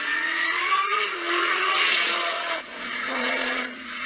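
A car accelerating hard toward and past the roadside, its engine note climbing through the first second, loudest as it goes by about two seconds in, then falling away.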